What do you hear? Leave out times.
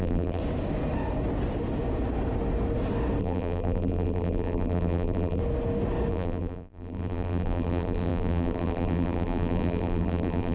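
Moving freight train: a steady rumble and rattle of wheels on rail with faint squealing tones.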